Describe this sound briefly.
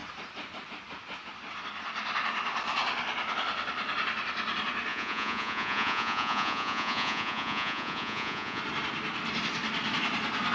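A steam-hauled train of coaches running away, its wheels clicking over the rail joints.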